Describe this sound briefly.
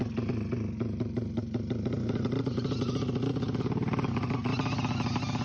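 Single-cylinder engine of a modified drag-style motorcycle running loud and steady through an aftermarket exhaust at a fast idle, its firing pulses rapid and even.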